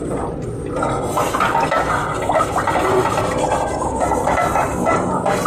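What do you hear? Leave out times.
Pots, pans and utensils being washed by hand in a sink.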